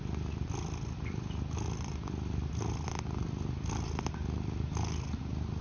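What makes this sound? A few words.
cat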